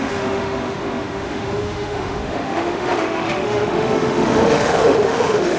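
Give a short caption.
Late model stock car V8 engines running at racing speed around a short oval.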